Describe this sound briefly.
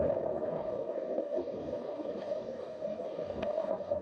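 Steady underwater ambience: gurgling, bubbling water over a low drone.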